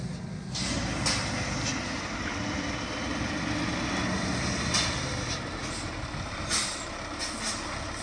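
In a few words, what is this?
truck engine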